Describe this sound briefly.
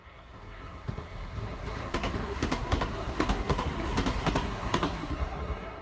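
Japanese level-crossing warning bell ringing in an even, repeating clang.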